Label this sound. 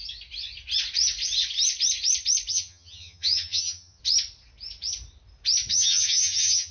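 songbird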